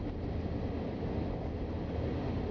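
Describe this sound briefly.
Steady running noise of a moving Ferrovie Nord commuter train heard from inside: a low rumble of wheels on the rails at speed.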